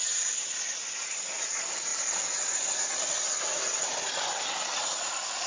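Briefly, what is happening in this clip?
CNC plasma cutter torch cutting sheet metal: a loud, steady hiss from the plasma arc.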